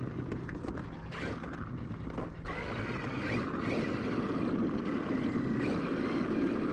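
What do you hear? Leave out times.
Skateboard wheels rolling fast over rough asphalt.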